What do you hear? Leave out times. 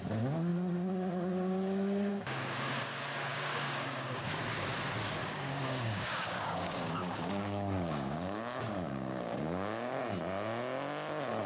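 Rally cars driven flat out on a tarmac stage: engines revving hard, the pitch climbing and dropping again and again through the gear changes, with tyre noise.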